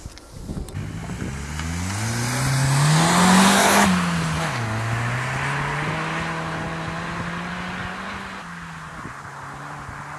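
Turbocharged 1.5-litre four-cylinder engine of a 2005 Mitsubishi Colt CZT accelerating away. Its note climbs hard to about three and a half seconds in, drops at a gear change, then pulls up more slowly in the next gear before easing off about eight and a half seconds in and fading with distance.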